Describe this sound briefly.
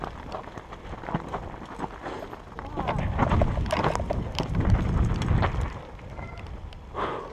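Mountain bike descending a rough, rocky dirt singletrack at speed, heard from a helmet camera: a continuous rush of wind and tyre noise over loose rock and gravel, full of rattles and knocks from the bike.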